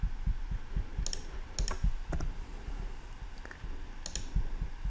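A few sharp computer mouse clicks, spaced out, with a quick pair of clicks near the end, over faint low thuds.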